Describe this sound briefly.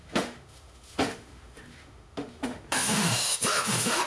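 Pneumatic drill with a countersink bit deburring freshly drilled holes in a steel Mini front subframe.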